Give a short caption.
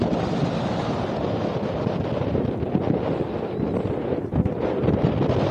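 Wind blowing across an outdoor microphone: a steady rushing noise that rises and falls in gusts.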